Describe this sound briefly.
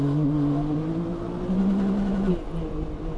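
Side-by-side UTV engine under power.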